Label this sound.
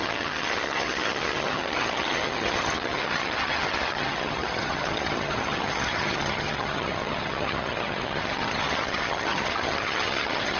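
waves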